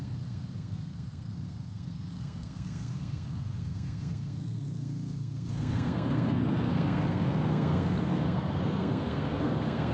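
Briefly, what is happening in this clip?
Honda PCX 150 scooter's single-cylinder engine running at low speed in traffic, with road and wind noise.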